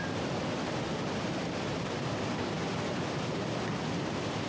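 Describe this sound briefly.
Stream water rushing over rocks, a steady, even noise.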